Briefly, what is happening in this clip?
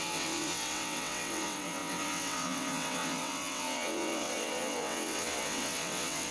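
Angle grinder with a cut-off disc cutting into thick aluminum stock clamped in a vise, really loud.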